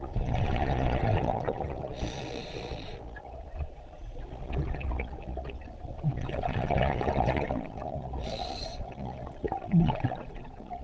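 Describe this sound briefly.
Scuba regulator breathing heard underwater.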